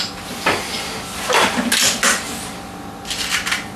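BSA Lightning SE break-barrel air rifle being handled between shots: a sharp click, then a series of mechanical clunks and clicks, consistent with the barrel being broken to cock it, a pellet loaded and the barrel snapped shut. A quick run of small clicks comes near the end.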